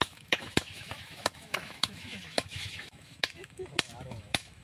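Small hand hammer striking lumps of gold-bearing ore rock, about a dozen sharp, hard cracks at an uneven pace of roughly two a second, as the ore is broken down into small pieces by hand.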